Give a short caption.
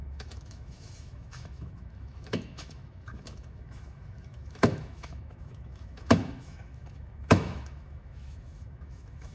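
A plastic composite rock guard being pressed and snapped into the tabs of a car's front wheel well: a string of sharp clicks and knocks.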